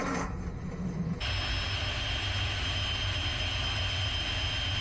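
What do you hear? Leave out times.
Drill press running a step drill bit through a steel truck crossmember, a rough grinding chatter over the motor's steady drone.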